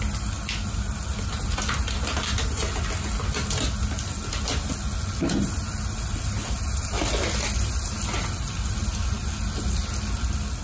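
Butter melting in a saucepan on a gas burner with a little water left in it: faint sizzling with scattered small crackles and pops over a steady low hum. About halfway through there is a single thump as a second stick of butter drops into the pan.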